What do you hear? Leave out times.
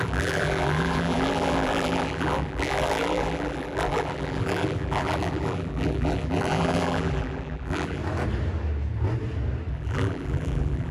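Son-Uva Digger monster truck's supercharged V8 revving hard and dropping off again and again.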